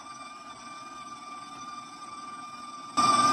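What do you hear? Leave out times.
KitchenAid stand mixer motor running with a steady high whine while its beater creams butter and sugar.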